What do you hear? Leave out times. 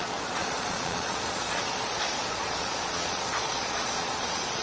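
High-velocity pet dryer blowing a steady stream of air through its hose nozzle into a Pomeranian's thick double coat, blowing out the undercoat.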